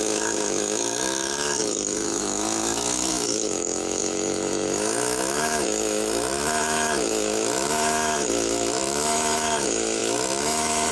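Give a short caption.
Pneumatic carving hammer driving a chisel into marble, running with a steady pitched hum.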